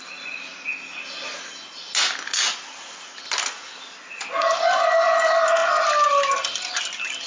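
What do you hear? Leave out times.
Metal spoon stirring a yeast mixture in a ceramic bowl, clinking and scraping against the sides, after two sharp knocks.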